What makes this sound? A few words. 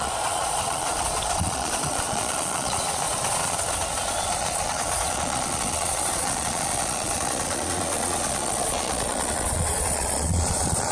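model steam locomotive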